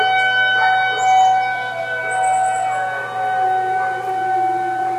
Civil Defense Tornado Sirens and Dogs Howl
Birds are chirping and a light breeze blows. Church bells can be faintly heard in the background. Then, starting with a low moan and rising to a high-wail, the civil defense (or tornado warning or air-raid or tsunami warning) sirens sound as the horn rotates and creates a doppler effect. The dogs in the neighborhood begin to howl and bark along. Sirens continue for several minutes until everything returns to normal.
air-raid, bark, civil-defense, defense, disaster, dog, emergency, howl, raid, signal, tornado, tsunami